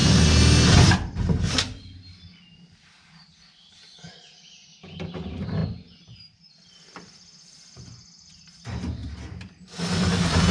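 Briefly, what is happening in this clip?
Cordless drill drilling into the wood of the door and framing.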